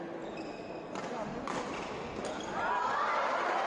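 Badminton rally: a few sharp racket smacks on the shuttlecock, about half a second to a second apart, the strongest near one and a half seconds in. About two and a half seconds in, spectators break into loud cheering and shouting as the point ends.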